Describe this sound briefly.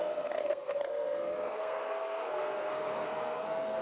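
Brushless motors (1105 5200kV) and 3-inch propellers of a toothpick micro FPV quadcopter whining in flight. The whine is several close tones that drift apart and back together as the motors change speed with throttle.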